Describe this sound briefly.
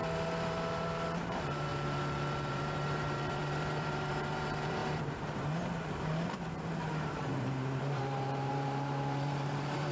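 Open-wheel single-seater race car's engine running hard at racing speed, heard onboard.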